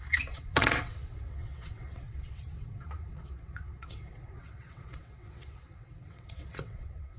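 Small clicks and scrapes of a metal lipstick tube and its jeweled cap being handled and the cap fitted on. There is a sharp click about half a second in and another near the end, over a low steady hum.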